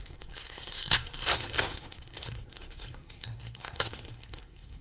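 Foil wrapper of an Upper Deck Portfolio hockey card pack crinkling and tearing open by hand. A run of crackles comes about a second in, and a sharp tear comes about four seconds in.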